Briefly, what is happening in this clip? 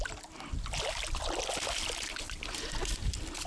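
Water splashing and dribbling, with scattered clicks and rustles, as a just-caught crucian carp is handled and unhooked.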